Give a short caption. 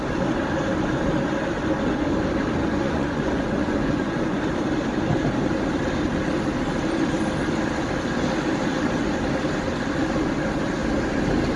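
Car driving at a steady pace: continuous road and engine noise with no sudden events.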